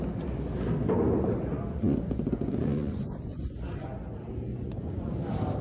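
A church congregation getting to its feet: shuffling, clothing and a few knocks and thumps from the wooden pews and kneelers, with indistinct murmured voices in a large room. The loudest knock comes about half a second in, and a cluster of clicks and knocks follows about one and a half seconds in.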